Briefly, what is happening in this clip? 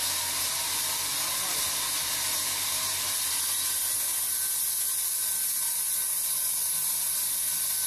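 Large sawmill band saw ripping lengthwise through a mahogany log.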